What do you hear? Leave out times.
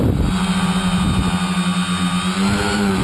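Tricopter's three brushless 2210N 1000kv motors with 9047 props whining, heard from the onboard GoPro, with heavy wind buffeting on the microphone.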